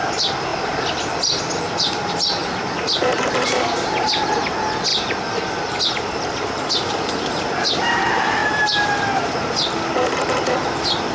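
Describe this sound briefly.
Birds calling.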